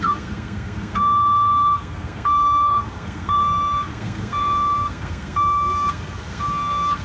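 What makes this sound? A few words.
backup alarm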